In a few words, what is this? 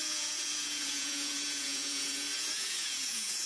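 circular saw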